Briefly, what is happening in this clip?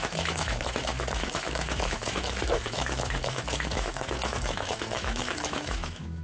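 Stainless-steel cobbler shaker shaken hard with ice cubes and liquid.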